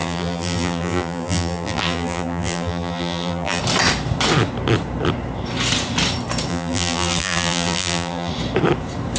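Irregular light clicks, taps and scuffs of a cat's paws and claws on a hardwood floor as it pounces on a wand toy, with the sharpest knock about halfway through.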